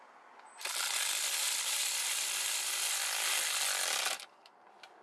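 Power ratchet driving a socket onto the hex bolts behind a steering wheel, tightening the driver's airbag in place. It runs for about three and a half seconds, starting about half a second in and stopping sharply.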